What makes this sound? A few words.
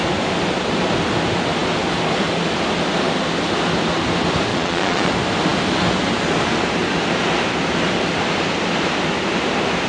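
rushing water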